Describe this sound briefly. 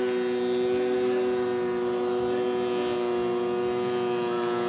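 Snowmobile engine held at one speed, a steady high-pitched drone with no rise or fall.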